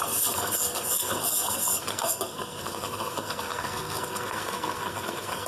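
Steel spoon stirring sago pearls simmering in water in a steel saucepan: light clinks and scrapes against the pan over a steady soft hiss, with a sharper clink about two seconds in.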